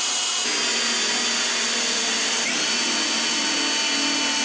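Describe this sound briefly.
Handheld power drill boring a 1-inch hole into the wooden barrel of a baseball bat held in a vise.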